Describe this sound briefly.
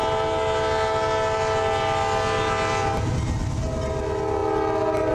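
Diesel locomotive air horns.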